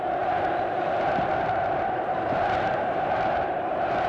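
Basketball arena crowd chanting in unison, a loud, steady, sustained sound.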